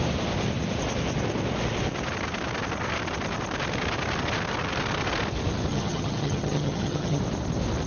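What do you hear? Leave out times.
Gyrocopter in flight with its engine throttled back to idle.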